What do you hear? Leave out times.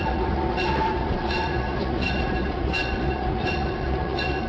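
Diesel locomotive running, heard from its cab platform as it rolls along the track: a loud, steady engine hum.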